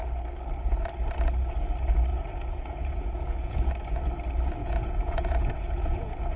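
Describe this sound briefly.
Mountain bike rolling along a dirt and sandy trail: steady low wind rumble on the bike-mounted camera's microphone over tyre noise, with scattered clicks and rattles from the bike over bumps.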